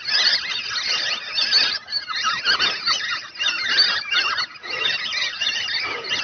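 Whistling ducks (belibis) calling, a dense chorus of overlapping high twittering whistles, with a faint tick about twice a second behind it.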